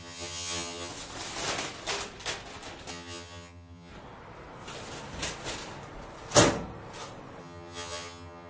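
Knocks and clatters as a flatbread is put into a kitchen oven, with one sharp bang about six and a half seconds in.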